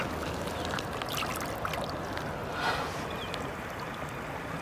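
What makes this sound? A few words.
footsteps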